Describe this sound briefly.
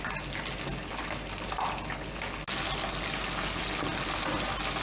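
Breaded chicken pieces deep-frying in hot oil in a pan.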